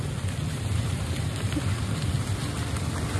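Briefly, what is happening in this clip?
Steady wind rumble on the microphone: a low, fluttering noise under an even hiss.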